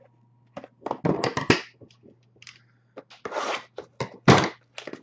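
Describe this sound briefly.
A sealed trading-card box being cut and torn open: its plastic wrap and tape crackle and crinkle in sharp bursts, with clicks from the cardboard.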